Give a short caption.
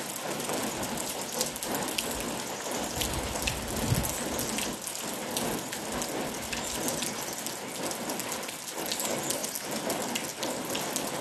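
Light rain pattering steadily.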